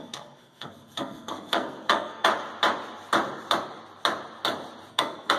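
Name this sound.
hammer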